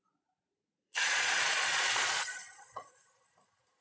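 About a second in, a loud steady hiss starts suddenly, holds for about a second and a half, then fades away, with a click as it dies down.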